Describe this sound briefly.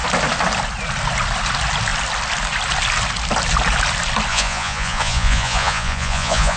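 Small waves lapping and splashing against a plastic kayak's hull in shallow water, with many scattered little splashes, over a steady low rumble of wind on the microphone.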